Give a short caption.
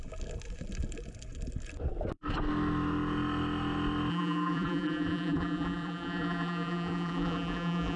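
Underwater reef ambience: a dense crackle of small clicks over a wash of water noise.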